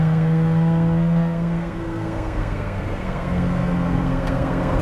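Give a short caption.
Air-cooled flat-six of a 1977 Porsche 911 spec race car, heard from inside the cockpit, revving up hard under full throttle with a rising note.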